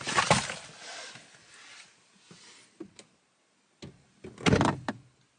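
Someone getting into a car: clothing and bag rustling, two light clicks, then the car door swinging shut with a heavy thud near the end, after which the closed cabin goes quiet.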